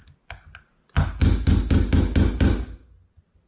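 Hammer driving roll pins into the trigger-valve housing of a Porter-Cable DA250C angled finish nailer: a few light taps, then a quick run of about seven sharp metal-on-metal blows, roughly four a second. After a short pause a second run of blows begins at the very end.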